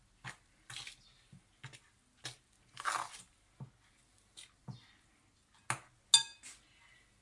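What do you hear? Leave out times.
A fork stirring a thick flour, milk and yeast starter in a glass bowl: irregular wet scraping strokes.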